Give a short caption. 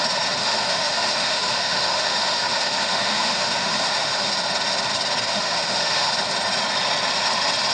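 Turboprop engine of an SMG-92 Turbo Finist running steadily at ground idle, a constant turbine whine over the propeller's noise.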